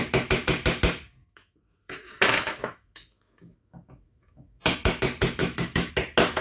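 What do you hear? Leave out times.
Small hammer tapping on metal to drive a press-fit pin out of an airsoft M16 receiver from its unknurled side. It goes in short bursts of sharp taps.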